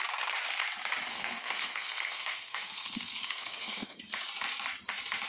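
Airsoft rifles firing on full auto: long runs of rapid clicking shots, broken by brief pauses about four and five seconds in.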